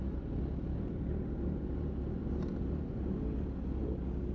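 Kawasaki Ninja 1000SX's inline-four engine idling steadily at a standstill, a low, even rumble.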